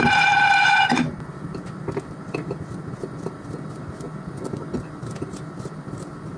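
A loud, steady pitched tone with overtones sounds for about a second near the start. After it come faint, scattered clicks of a small knife cutting against a ceramic plate.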